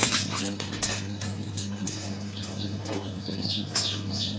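Newly hatched chicken chicks peeping, high falling peeps that come a few times a second in the second half. Before that, a packet rustles as it is cut open with scissors.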